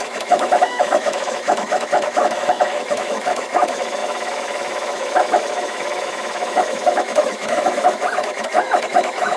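MakerBot Replicator 5th Generation 3D printer's stepper motors whirring in short, uneven runs of pitched tones as the extruder moves across the build plate, with light clicking throughout.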